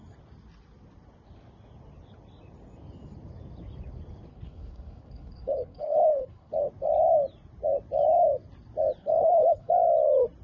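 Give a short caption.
Dove cooing.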